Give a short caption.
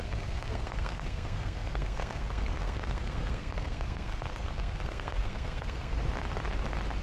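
Steady light rain falling, with many small ticks of individual drops hitting surfaces.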